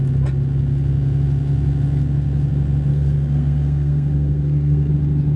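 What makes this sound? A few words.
diesel train engine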